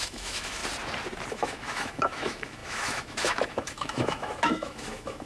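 Soft footsteps on sand, among scattered small clicks and knocks.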